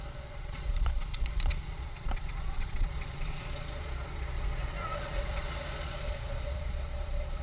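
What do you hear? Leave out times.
Motorcycle engine running while riding.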